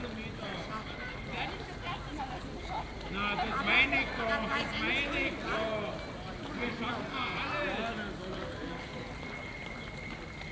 kottbusser damm, schönleinstr. - berlin marathon, nachhut
28.09.2008 11:00
berlin marathon, die letzten läufer, strasse gesperrt, ungewöhnliche abwesenheit von autogeräuschen
berlin marathon, rearguard, almost no car sounds, very unusual for this place